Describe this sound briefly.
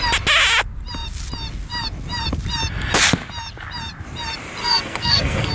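Predator call playing a distress sound.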